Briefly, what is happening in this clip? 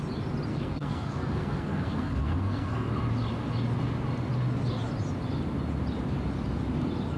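Outdoor ambience of small birds chirping in short scattered calls over a steady low hum of distant traffic.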